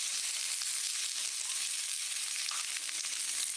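Raw meat sizzling steadily in a frying pan over a portable gas stove burner, a constant high hiss of frying.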